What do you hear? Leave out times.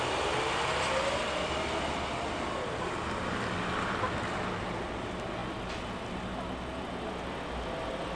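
Diesel engines of heavy fire trucks driving past one after another.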